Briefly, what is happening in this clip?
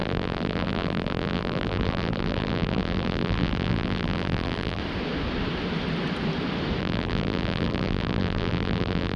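Shallow river rapids rushing over rocks: a steady, even wash of water.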